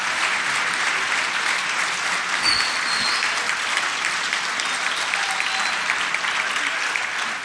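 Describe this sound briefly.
Large audience applauding steadily.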